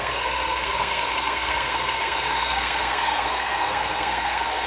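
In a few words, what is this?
hair dryer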